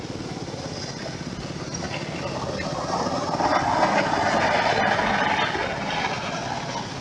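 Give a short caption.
Tracked 8060 rice combine harvester driving along a road.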